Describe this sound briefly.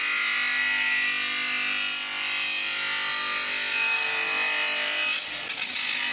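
Manual shaped-glass edging machine grinding the edge of a glass sheet.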